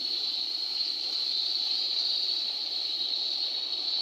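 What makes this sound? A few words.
frying food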